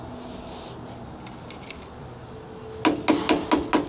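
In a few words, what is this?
ratchet wrench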